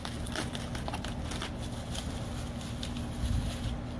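Knife blade cutting and prying at a polystyrene foam packing insert: a few sharp cracks and clicks in the first second and a half, over a low steady rumble.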